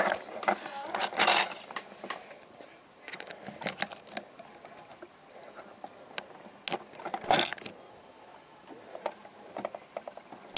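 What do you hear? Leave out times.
Lock pick and tension wrench working in the keyway of a Yale 50mm padlock during single-pin picking: long spells of metallic scratching and rattling, with sharp clicks and clinks between them.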